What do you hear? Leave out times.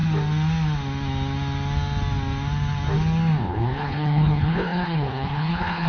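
Chainsaw cutting into the trunk of a large tree, its pitch dipping and rising as the chain bites and frees in the cut.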